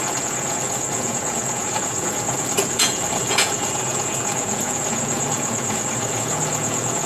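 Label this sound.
spatula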